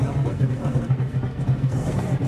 Changhua, Taiwan - On the train
彰化縣(Changhua County), 中華民國, 22 January